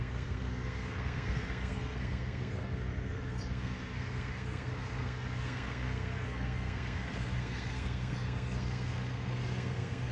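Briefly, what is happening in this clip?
A steady, low mechanical hum of a running engine or machinery at a distance, holding an even pitch throughout, over open-air background noise.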